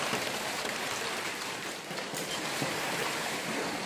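Heavy rain mixed with hail pelting down: a dense, steady hiss dotted with many small ticks of impacts.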